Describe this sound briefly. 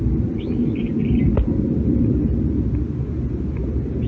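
Twin-engine airliner passing overhead, its jet engines a steady low rumble.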